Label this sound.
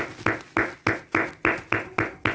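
knocking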